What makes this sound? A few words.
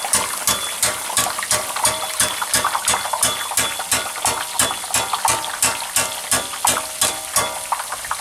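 ladle tapping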